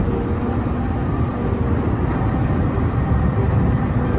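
Toy rocket-launcher truck running: a steady, noisy mechanical whirr and rattle with a low rumble.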